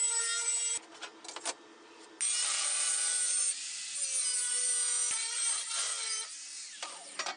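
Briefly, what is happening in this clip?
Angle grinder with a thin cut-off disc cutting steel sheet: the hiss of the disc biting the metal over the motor's steady whine.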